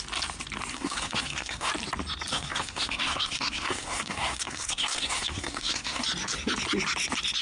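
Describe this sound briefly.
Pug puppies snuffling and smacking as they suckle and mouth: a dense, uneven run of small wet clicks with panting breaths.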